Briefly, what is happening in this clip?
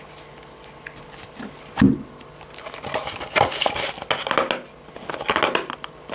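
Long fingernails scratching and tapping on a cardboard tarot card box and along the edges of the card deck, in irregular scratchy strokes with a few sharp taps.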